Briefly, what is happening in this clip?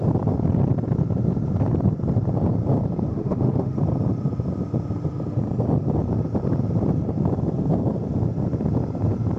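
Yamaha R15's single-cylinder four-stroke engine running on the move, mixed with wind rushing over the microphone.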